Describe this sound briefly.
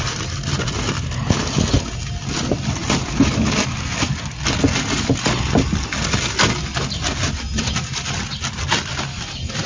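Thin plastic wrapping crinkling and rustling in irregular handling bursts with sharp crackles as a new cabin air filter is unwrapped.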